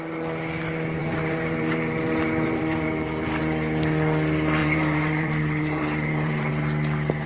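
Airplane flying over, its engine a steady drone that grows louder toward the middle and eases off near the end.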